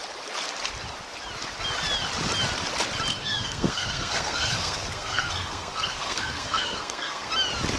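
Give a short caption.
A cliff seabird colony calling.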